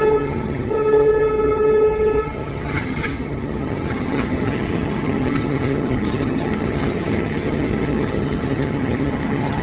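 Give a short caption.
Indian Railways Alco-type diesel locomotive horn sounding about six blasts.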